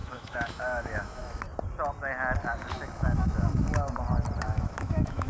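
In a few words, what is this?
horse hooves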